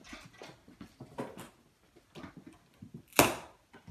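A plastic packing strap around a large cardboard TV box snapping loose as it is cut, one sharp snap about three seconds in, with light rustling and handling noises before it.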